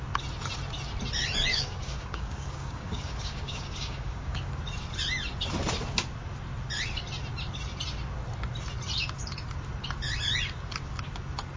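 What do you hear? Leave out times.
Small birds chirping on and off, short high calls scattered throughout, over a steady low rumble.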